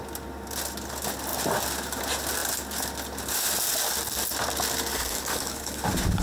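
Thin plastic shopping bag rustling and crinkling as it is handled and carried, louder for a moment about three and a half seconds in, with a few small clicks and a dull thump near the end.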